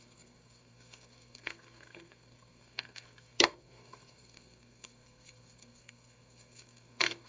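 Scattered light clicks and taps of hands handling paper flower petals and a hot glue gun on a tabletop, with two louder sharp clicks about four seconds apart, over a faint steady low hum.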